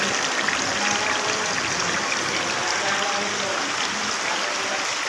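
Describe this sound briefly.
Water running steadily down a decorative water-wall fountain and falling into its basin, a continuous trickle.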